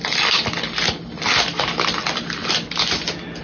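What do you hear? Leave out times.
Pokémon card booster pack's foil wrapper crinkling as it is torn open by hand, in several sharp rustles.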